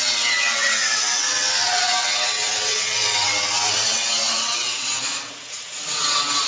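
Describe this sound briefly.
Sheet-steel fender panel being worked with a hammer and dolly.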